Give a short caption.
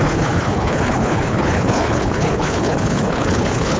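Steady wind rush on the microphone of a camera riding on a moving vehicle, with engine and road noise underneath.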